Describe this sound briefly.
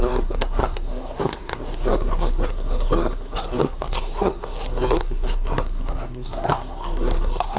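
Mouthfuls of shaved ice crunched and chewed, a dense run of irregular crackly crunches, over a steady low hum.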